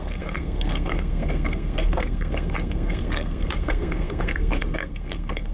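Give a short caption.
Close-up eating sounds: biting into and chewing a chicken sandwich, with crunching and wet mouth clicks.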